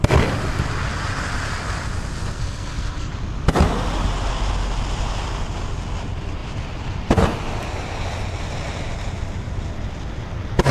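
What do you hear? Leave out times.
Hand-held Lesli Roman candle firing its shots one at a time.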